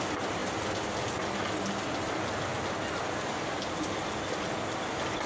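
Beef roast and vegetables sizzling on a hot gas barbecue: a steady hiss with scattered pops and crackles, and a louder burst of sizzling near the end.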